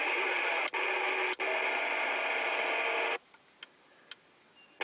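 CB radio speaker putting out a hissy, garbled received signal with steady tones running through it, broken by two brief dropouts as the channel is changed; it cuts off suddenly about three and a half seconds in, leaving a few faint ticks. The operator takes the signal for a bleeder: an over-driven station splattering onto adjacent channels.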